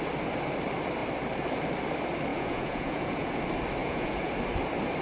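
Shallow river running over rocks and gravel riffles, a steady rush of water.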